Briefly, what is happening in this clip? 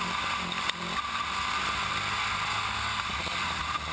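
B-Mod dirt-track race car's V8 engine heard close up from an onboard camera, running hard, with its pitch rising and falling as the car lifts and accelerates through the turns.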